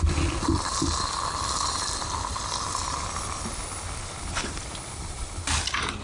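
Kettle at the boil on a split-log rocket stove burning from inside: a steady hiss and sizzle from the fire and the heating water, with a few soft knocks.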